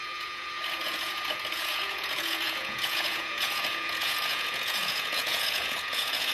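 Electric hand blender fitted with a whisk attachment running steadily in a plastic beaker of cream, a steady high whir, a little louder after the first second. The cream is being whipped almost, but not quite, to stiff peaks.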